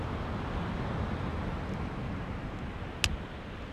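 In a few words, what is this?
sticks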